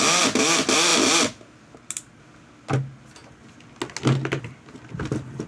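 Cordless drill-driver run in about three quick trigger pulses, its motor whine rising and falling each time, as it drives out screws on a fan's motor housing. It is followed by scattered clicks and knocks of parts being handled.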